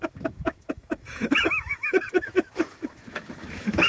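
People laughing in rapid rhythmic bursts, with a short lull about a second in and a loud burst near the end.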